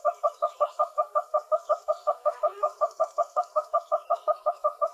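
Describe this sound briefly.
Red-billed hornbill calling.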